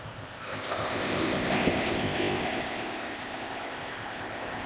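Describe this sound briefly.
Small waves breaking and washing onto a sandy beach, with wind on the microphone.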